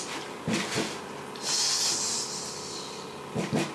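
A person imitating an angry cat: one hiss lasting about a second, with a few soft crunches and mouth clicks of crisps being eaten before and after it.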